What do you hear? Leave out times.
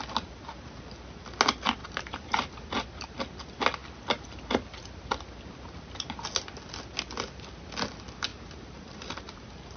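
Close-up chewing and crunching of crispy deep-fried chicken wing drumettes ('tulips'), with many irregular crisp crunches as the batter is bitten and chewed.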